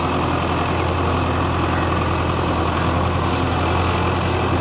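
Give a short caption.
Belarus tractor's diesel engine running steadily as it drags a levelling board through a flooded field.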